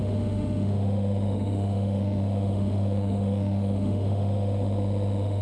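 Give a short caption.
Slingsby T-67 Firefly light aircraft's piston engine and propeller running steadily in flight, heard from inside the cockpit: a constant deep drone with an even tone above it.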